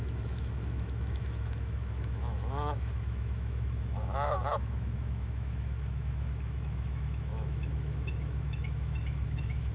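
Canada geese honking: one call about three seconds in, a louder double honk about a second and a half later, and a faint one near eight seconds, over a steady low rumble.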